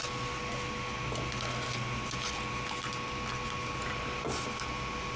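Scattered light clicks and taps of hands working a 3D printer's bed and paper under the nozzle, with one sharper click about three-quarters of the way through, over a faint steady hum from the powered printer.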